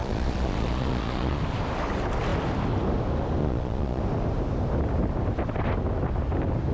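Steady wind buffeting the microphone, with surf washing on the shore behind it.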